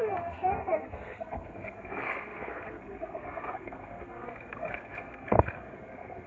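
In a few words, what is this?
children's voices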